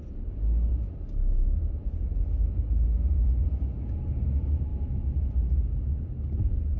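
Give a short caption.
A moving car's engine and road noise.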